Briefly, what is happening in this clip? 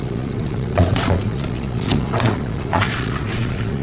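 Soft taps and rustles of a plastic-spiral-bound book being opened and its paper pages turned: a handful of brief, light sounds spread through. A steady low hum runs underneath.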